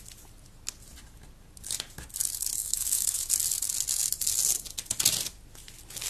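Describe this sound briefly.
Masking tape being peeled slowly off the edges of a painting on paper: a raspy tearing in three long stretches with short pauses between.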